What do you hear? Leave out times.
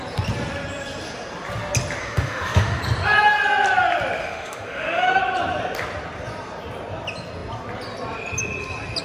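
Indoor volleyball play echoing in a large hall: players' calls and shouts, sharp hits of the ball and feet on the hardwood court, and a few short whistle blasts.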